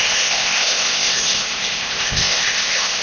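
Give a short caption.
Steady outdoor background noise of a store-front parking lot: an even hiss with a low rumble underneath, from traffic and the open air.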